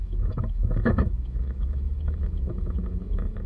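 Car driving, a steady low rumble of engine and road noise picked up by a dash-mounted camera, with a brief louder knock about a second in. Faint ticks repeat about twice a second throughout.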